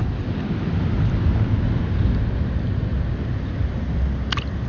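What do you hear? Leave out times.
After a short silence, an outdoor rumble of wind on the microphone and creek water moving around a northern pike held at the surface by lip grippers starts suddenly.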